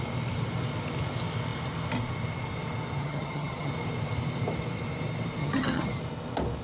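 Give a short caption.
Water bubbling steadily in a white enamel pot.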